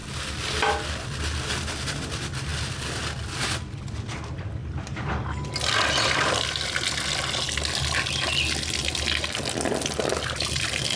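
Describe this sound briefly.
Tap water running and splashing onto food being rinsed by hand, first cut taro stems in a bamboo basket, later raw chicken in a metal pot.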